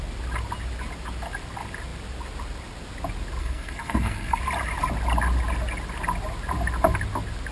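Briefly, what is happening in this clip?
Paddle strokes working a big canoe through calm water: soft swishes, splashes and drips, with a few sharp knocks on the canoe.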